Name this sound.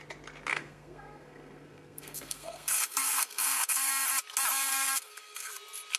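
power drill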